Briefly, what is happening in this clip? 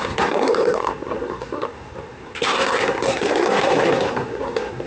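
Hollow plastic jack-o'-lantern pails clattering and tumbling onto a wooden floor as a toy car crashes into their stacks.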